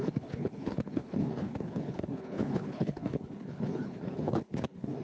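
Crowd of people chattering in a stadium, with many sharp cracks or pops at irregular intervals throughout.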